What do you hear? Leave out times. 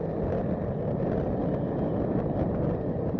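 Electric motor and propeller of a GoDiscover flying wing running at a steady pitch under wind rush.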